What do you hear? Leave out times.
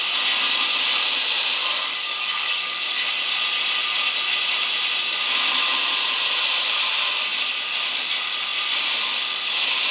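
A 2x72 belt grinder runs steadily while a steel knife tang is pressed against the belt to grind a slight taper.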